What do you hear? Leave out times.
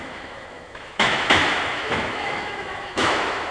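Sharp knocks from cycle-ball play in a large, echoing gym hall: the ball being struck by bicycle wheels.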